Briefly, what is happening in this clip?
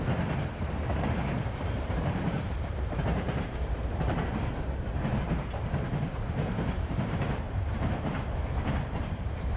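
Manifest freight train's boxcars and covered hopper cars rolling past: a loud, steady rumble with a rhythmic clickety-clack of wheels over the rail joints.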